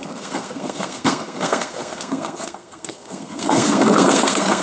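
Recyclables being handled and weighed: a single sharp knock about a second in, then a louder stretch of handling noise near the end.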